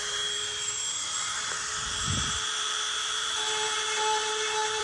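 Dremel rotary tool running with a steady high whine, its bit grinding into a crack in a plastic motorcycle fairing to open it up for plastic welding. A brief low thump about two seconds in.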